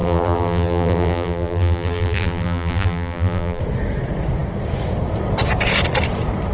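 Steady low wind rumble buffeting an action camera's microphone, with a few faint clicks about two to three seconds in and again near the end.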